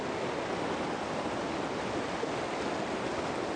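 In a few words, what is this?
stream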